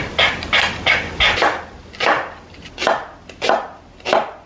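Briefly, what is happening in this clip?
Kitchen knife slicing a thick Korean green onion (daepa) on a wooden cutting board.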